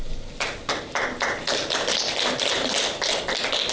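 A dull thump at the very start, then audience applause: a few separate claps about half a second in, quickly filling into dense, irregular clapping.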